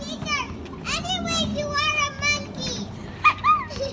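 A young girl's high-pitched voice chattering and calling out in short bursts, with two loud, short high cries near the end.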